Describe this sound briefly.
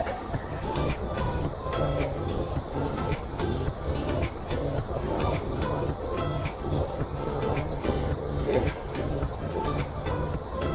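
A chorus of insects drones steadily at a high pitch, over the rush of a fast-flowing river.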